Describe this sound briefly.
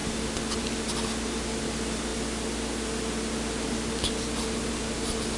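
Steady background hum and hiss.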